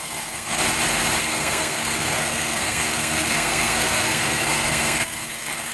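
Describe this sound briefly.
Vertical band sawmill running steadily as its blade cuts through a durian log.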